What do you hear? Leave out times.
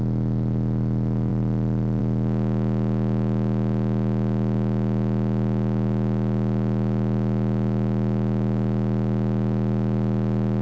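Two 8-inch Savard subwoofers in a ported box playing a steady 40 Hz test tone at several hundred watts during an SPL test. It is heard as a loud, unbroken low hum with many overtones.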